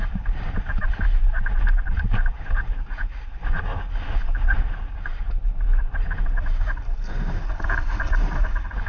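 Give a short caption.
Mountain bike riding fast down a muddy, rutted dirt trail: tyres rolling over dirt and the bike rattling over bumps, with a steady rasping buzz and heavy wind rumble on the camera mic.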